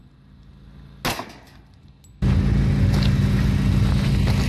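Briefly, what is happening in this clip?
Four pistol shots from a semi-automatic handgun.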